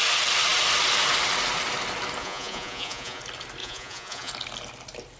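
Water poured in a steady stream from a jug into a cooking pot of red lentils and diced vegetables, splashing loudest at first and getting gradually quieter as the pot fills.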